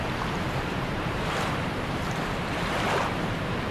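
Loud, steady rush of falling water from a waterfall, swelling slightly about one and a half seconds in and again near three seconds.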